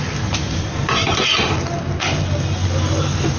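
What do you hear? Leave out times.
Cucumber chapati sizzling in oil on a hot tawa, with a steady frying hiss.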